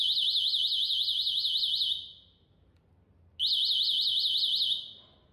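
Electric-scooter anti-theft alarm sounding its find-my-scooter signal, triggered from the wireless remote. A fast, high warbling siren tone comes in two bursts, one of about two seconds and a shorter one after a pause, each fading out at the end.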